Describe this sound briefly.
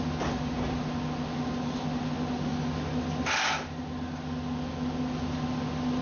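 Steady electrical hum of a JR Kyushu 817 series electric train's onboard equipment, heard from inside the driver's cab.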